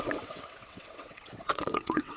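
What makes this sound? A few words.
pool splash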